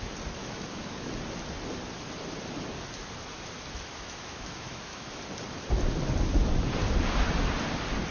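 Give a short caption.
Steady rain with thunder.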